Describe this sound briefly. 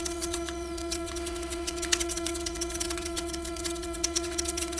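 Typing on a computer keyboard.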